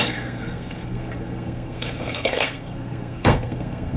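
Handling noises: brief rustles of tent fabric and gear, one building to a sharp scrape near the middle, and a single sharp knock about three seconds in, over a faint steady low hum.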